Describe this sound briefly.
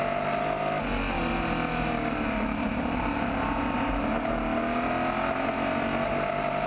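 Onboard sound of a small open-wheel sprint race car's engine running hard at high revs, lap after lap.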